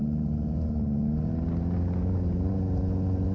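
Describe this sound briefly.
Moca 1.8 dune buggy's engine running under load, its pitch rising and falling as the throttle is worked.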